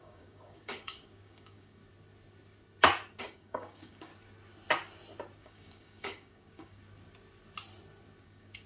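Metal wheel pizza cutter clicking and tapping on a countertop as it cuts through dough: about ten sharp, irregular clicks, the loudest about three seconds in.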